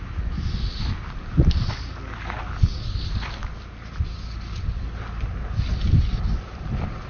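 Footsteps on a grassy dirt track, heard close as irregular soft thuds over a low rumble, mixed with a few light clicks and rustles from handling the fly rod and line.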